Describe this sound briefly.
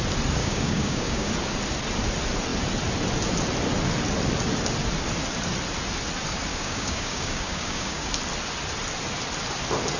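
Steady rain with rolling thunder.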